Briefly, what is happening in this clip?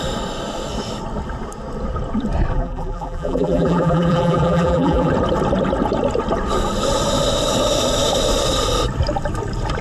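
Scuba regulator breathing heard underwater.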